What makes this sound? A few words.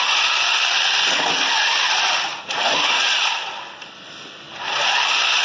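robot intake motor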